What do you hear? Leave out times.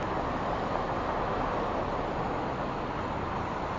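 Low rumble of road noise inside a moving car.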